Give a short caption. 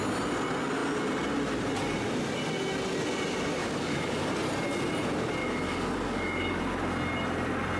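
Four-spindle CNC wood router carving a wooden panel: high-speed spindle whine mixed with the steady noise of the bit cutting the board.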